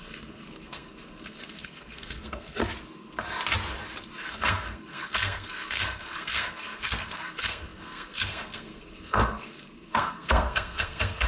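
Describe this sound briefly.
Chef's knife chopping fresh dill on a bamboo cutting board.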